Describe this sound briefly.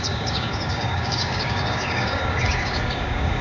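Outdoor field ambience: a steady low rumble under a continuous run of rapidly repeated high chirps and trills.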